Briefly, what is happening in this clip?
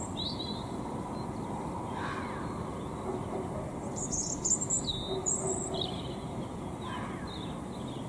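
Birds singing before dawn.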